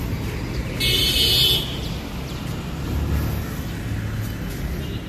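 Steady low street-traffic rumble, with a vehicle horn tooting once, briefly, about a second in.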